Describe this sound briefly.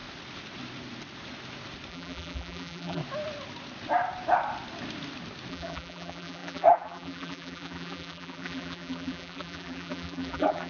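Pea-sized hail mixed with rain pelting a concrete patio in a steady, even hiss of impacts.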